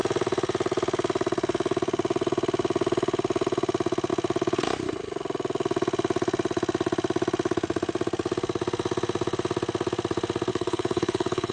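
A 200cc pitbike's single-cylinder engine, newly rebuilt with a fresh cylinder, idling steadily through its old exhaust. There is one sharp click about four and a half seconds in, with a short dip in engine level after it.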